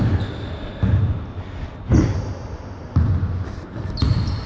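A basketball being dribbled on a court: about five heavy bounces roughly a second apart, with a few short high squeaks in between.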